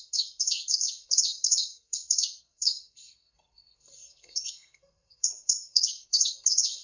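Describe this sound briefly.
Saffron finches (canário-da-terra) vocalizing.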